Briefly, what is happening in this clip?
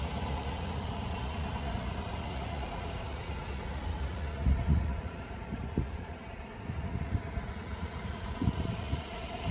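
Honda Acty kei truck's small three-cylinder engine idling steadily, with occasional low thumps.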